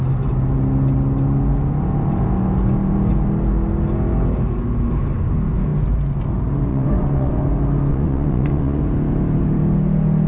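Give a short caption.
In-cabin sound of a VW Golf 7 GTI TCR's turbocharged 2.0-litre four-cylinder engine pulling hard through the gears. The revs climb, fall back at each upshift and drop again for braking, over a constant tyre and road rumble.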